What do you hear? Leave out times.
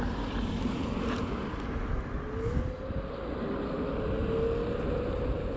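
Xiaomi Mi 1S electric scooter under way: steady wind and tyre noise on asphalt.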